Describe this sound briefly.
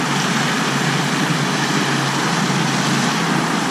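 Steady hiss of distant road traffic.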